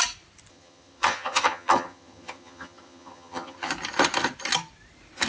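Light metallic clicks and taps in short clusters as the sheet-metal RAM shield of a Compaq SLT 386s/20 is handled and worked loose from the chassis.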